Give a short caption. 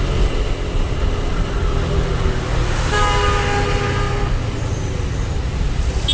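Motorcycle engine and wind rumbling steadily while riding through traffic.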